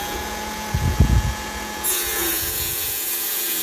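Circular saw with a carbide-tipped woodworking blade finishing its spin-up and running free with a steady whine. About one and a half seconds in, it bites into aluminum angle stock and the sound jumps to a loud, bright cutting screech over the motor.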